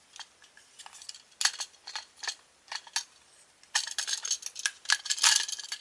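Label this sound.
plastic toy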